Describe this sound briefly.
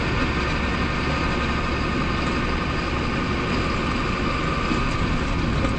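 Steady low drone of a Chenglong truck's engine and tyres, heard from inside the cab while cruising at highway speed.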